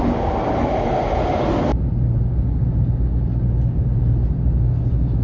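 Taiwan High Speed Rail 700T train pulling in along the platform, a broad rushing noise of wheels and air. It cuts off abruptly about two seconds in, leaving a low steady rumble.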